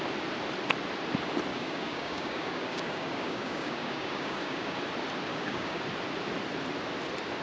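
Steady, even rushing outdoor noise, with a couple of faint ticks about half a second in.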